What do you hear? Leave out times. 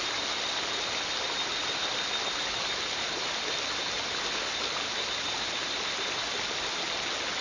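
Steady shower of water falling like rain from a perforated bamboo pipe, many thin streams splashing onto a person and the rocky ground below.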